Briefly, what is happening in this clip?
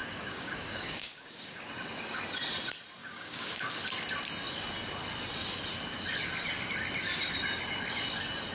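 Leatherman Raptor Response folding shears clicking sharply as they are snapped open and shut one-handed, a few loud clicks in a cluster early on and a couple more later. Crickets chirp steadily behind them.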